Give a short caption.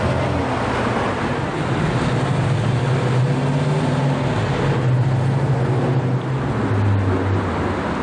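Several cars' engines passing one after another through city traffic, each a steady drone over road noise.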